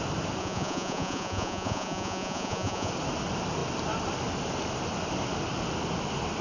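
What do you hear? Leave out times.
Steady rush of water from a small waterfall pouring into a rock pool, with the flow of a shallow river over stones.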